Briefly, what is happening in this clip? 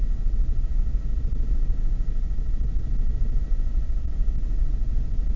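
Helicopter engine and rotors heard from inside the cabin in steady cruise: a loud, deep rumble with a steady high whine riding over it.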